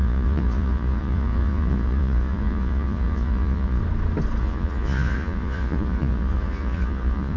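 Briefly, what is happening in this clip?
Semi-truck's diesel engine running at a steady idle.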